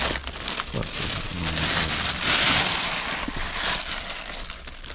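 Continuous rustling and crinkling, as of material being handled, with a faint voice in the background.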